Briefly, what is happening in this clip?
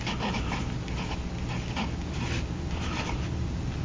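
Stainless-steel 1.1 mm stub fountain pen nib writing on paper: short irregular scratchy strokes with small ticks as the nib touches down and lifts, over a low steady hum.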